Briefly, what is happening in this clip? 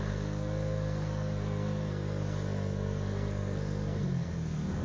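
ATV engine held at high revs under heavy load, pushing through a deep mud hole.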